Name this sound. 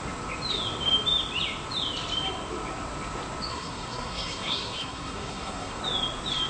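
songbird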